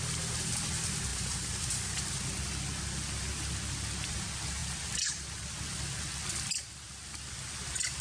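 Steady wind rumble and hiss on the microphone, with four short high-pitched monkey squeaks in the second half.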